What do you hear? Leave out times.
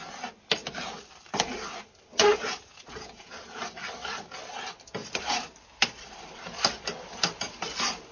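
A spoon stirring and scraping thick rice porridge in a saucepan, with knocks of the spoon against the pot.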